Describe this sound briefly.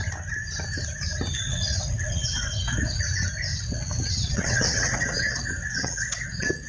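Evening tropical forest ambience: a steady high-pitched chorus of insects, with many short repeated chirps over it. A small wood campfire crackles with scattered pops.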